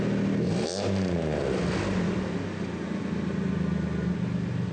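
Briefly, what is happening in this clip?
Turbocharged GM 3100 V6 running through its exhaust, fitted with a newly made short passenger-side exhaust manifold, just fired up to check for exhaust leaks.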